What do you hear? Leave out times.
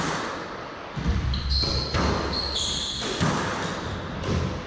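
Squash rally: the ball struck by rackets and hitting the court walls several times, with shoes giving short high squeaks on the wooden floor.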